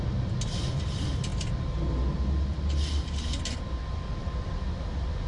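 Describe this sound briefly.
Steady flight-deck roar of a Boeing 737 MAX 8 climbing just after takeoff: a continuous low rumble under engine and airflow noise.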